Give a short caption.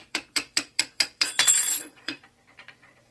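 A hammer tapping an adjustable wrench clamped on a cast aluminium lathe tailstock.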